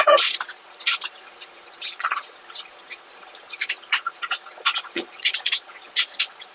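Aluminum foil tape and its paper backing crinkling and crackling in short, faint bursts as the tape is peeled off the roll and handled.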